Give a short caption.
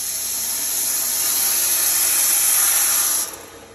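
Water rushing with a hiss through a hot-water supply valve as it is opened.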